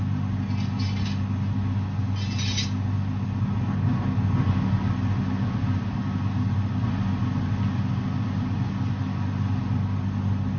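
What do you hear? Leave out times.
Steady low machine hum with a constant pitch. A few brief rustling scuffs come from the fabric cover being pulled over the foam.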